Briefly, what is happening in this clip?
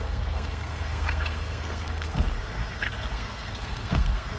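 Paddle strokes from a stand-up paddleboard: the blade dipping and pulling through river water a few times, with water dripping and trickling off the paddle between strokes.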